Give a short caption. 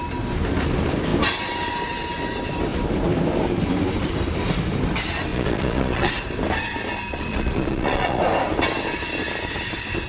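Loaded freight-train tank cars rolling past: a steady rumble of steel wheels on rail, with high-pitched wheel squeals that come and go several times.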